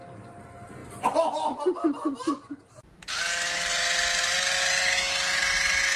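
Electric foot callus remover's small motor whirring steadily as its spinning roller file is pressed to a rug, the tone shifting higher near the end. Before it, a short burst of laughter.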